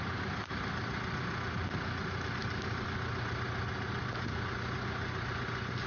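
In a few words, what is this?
trolleybus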